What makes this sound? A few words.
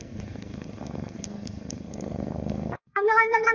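cat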